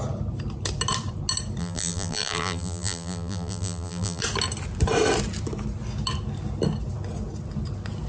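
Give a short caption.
Irregular clicks and clinks of kitchenware while walnut kernels are broken into smaller pieces, with a few sharper knocks standing out, the loudest one late on.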